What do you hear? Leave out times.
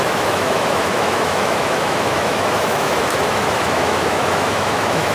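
Steady rush of river water pouring over a low dam and through whitewater rapids, an even roar with no breaks.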